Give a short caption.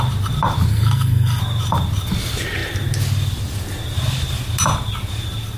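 Scattered metallic clicks and clinks as nuts are spun by hand onto the studs of a new rear sprocket on a Honda CB125E motorcycle's rear wheel hub, over a low steady hum.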